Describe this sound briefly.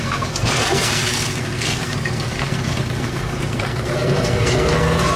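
Boat engine running over wind and water noise.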